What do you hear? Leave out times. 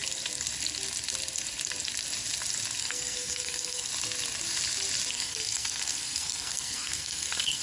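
Diced bell peppers and onion frying in hot olive oil in a cast-iron skillet: a steady sizzle with scattered crackles and pops.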